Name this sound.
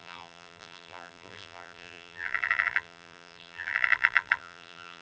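turkey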